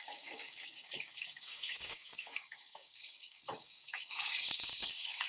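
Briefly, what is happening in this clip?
Rohu fish pieces sizzling in hot oil in a karahi, with a metal spatula clicking and scraping against the pan as it turns them.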